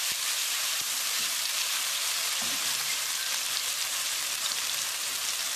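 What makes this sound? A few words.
frying food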